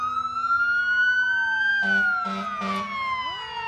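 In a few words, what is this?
siren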